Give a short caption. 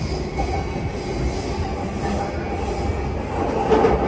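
JR Yamanote Line E235-series electric train running, heard from inside the passenger car.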